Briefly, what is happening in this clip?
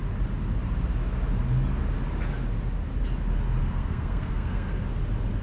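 Steady low outdoor rumble with no clear single source.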